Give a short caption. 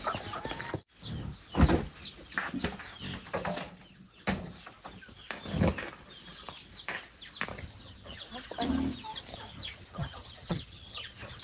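Chickens crammed in a woven bamboo cage clucking and squawking, with a steady run of short high calls and scattered louder squawks and scuffles as the birds are handled.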